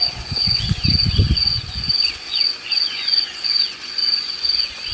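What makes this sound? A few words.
cricket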